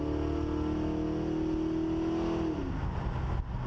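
Dodge D150 pickup's engine and exhaust heard from inside the cab, pulling at steady revs through its freshly installed 727 TorqueFlite automatic, then the engine speed drops about three seconds in and settles into a lower running drone.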